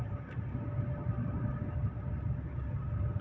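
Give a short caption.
A motor vehicle's engine running with a steady low rumble.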